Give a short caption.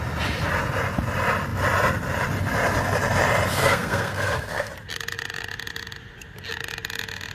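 Steel putty knife scraping excess PU sealant along a taped concrete expansion joint.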